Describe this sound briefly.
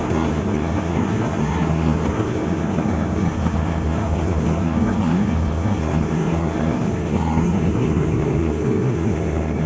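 Tata Hitachi tracked excavator's diesel engine running steadily while it digs, with a thin whine that breaks off and returns several times.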